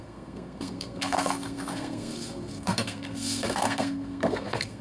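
A steel ruler clinking and sliding against a wooden worktable, with a large sheet of pattern paper rustling as it is shifted. There are several sharp clinks, the loudest about halfway through.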